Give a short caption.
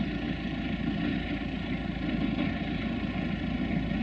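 BR232 'Ludmilla' diesel locomotive's engine running steadily, slowly getting fainter.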